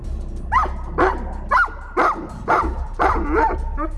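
Livestock guardian dog yelping in a rapid series, about two high calls a second, with shorter, quicker yelps near the end, while being pressed down by another dog in a rank fight.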